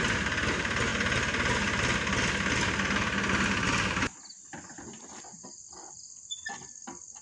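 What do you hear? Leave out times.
Farm tractor engine running under load as it pulls a trolley overloaded with paddy sheaves.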